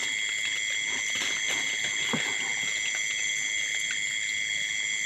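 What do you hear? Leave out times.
Night insects trilling steadily, a constant high-pitched chorus.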